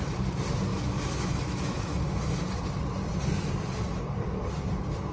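Gas hob burner running on a high flame: a steady low rumble.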